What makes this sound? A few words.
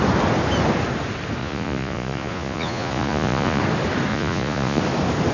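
ocean waves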